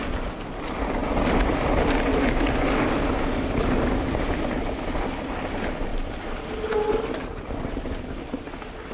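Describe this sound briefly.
Wind rushing over the camera microphone and the rumble of an electric mountain bike's tyres on a dirt trail, with a few knocks from bumps.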